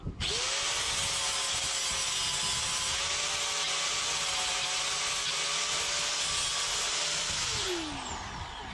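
Electric angle grinder with an abrasive disc switched on under half a second in, spinning up with a quick rising whine and grinding and sanding rust off a small steel part clamped in a vise with a steady hiss. About seven and a half seconds in it is switched off and winds down with a falling whine.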